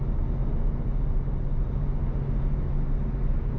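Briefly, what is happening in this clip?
Steady drone of a semi truck running at highway speed, heard inside the cab: diesel engine hum mixed with tyre and road noise.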